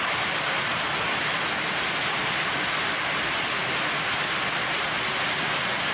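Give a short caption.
Heavy rain pouring steadily on tree leaves, a dense even hiss with faint fine patter.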